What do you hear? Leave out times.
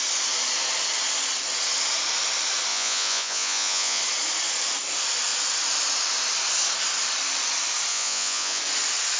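Gravity-feed compressed-air spray gun hissing steadily as it sprays textured Raptor bed-liner coating at medium texture.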